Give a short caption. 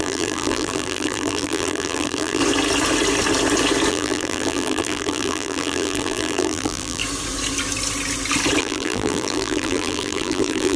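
Kitchen tap running steadily, its stream splashing into a bowl of water in a stainless steel sink.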